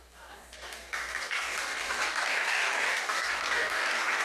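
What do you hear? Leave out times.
A congregation applauding.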